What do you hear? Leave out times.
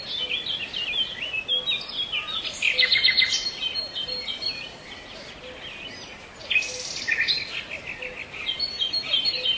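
Birds singing.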